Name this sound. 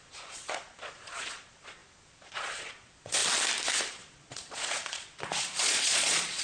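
paper tearing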